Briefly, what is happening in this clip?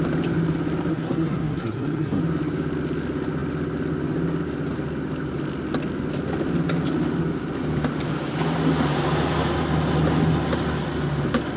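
Land Rover Defender engine running steadily as the vehicle crawls over rutted mud tracks, heard from inside the cab, with occasional sharp knocks from the vehicle over the bumps.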